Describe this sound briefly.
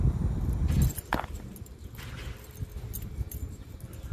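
Handling and walking noise on a phone microphone.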